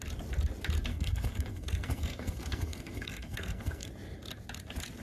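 Irregular light clicks and taps of hand tools working the just-loosened oil drain bolt on a Harley-Davidson Milwaukee-Eight, over a low rumble.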